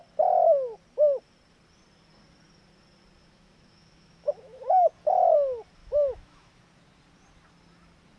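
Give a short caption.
Spotted dove (tekukur) cooing: four phrases, each of about four coos.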